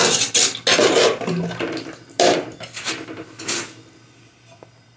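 Metal spoon scraping and clinking against the side of an aluminium pot as okra curry is stirred, with one louder clank about two and a half seconds in. The stirring stops after about four seconds.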